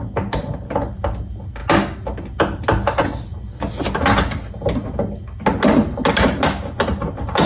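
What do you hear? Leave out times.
Hand tool working a bolt on a metal L bracket: a string of irregular clicks and knocks.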